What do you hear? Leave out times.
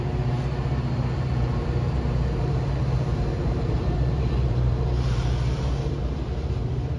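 Train at close range.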